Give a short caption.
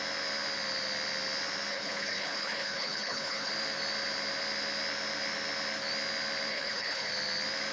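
MJX X600 hexacopter's motors and propellers whining steadily in hover, heard from the drone's own camera.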